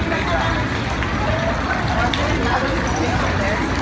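Indistinct voices of people talking nearby over steady outdoor background noise, with small fountain jets splashing into a pond.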